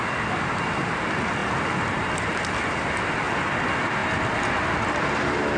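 Jet engines of a twin-engine wide-body airliner at takeoff thrust: a steady rushing roar as the aircraft rotates and lifts off, growing slightly louder near the end as it climbs toward the listener.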